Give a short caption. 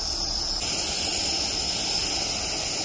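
Steady high-pitched chorus of insects shrilling, with a few faint clicks of tin snips cutting sheet metal.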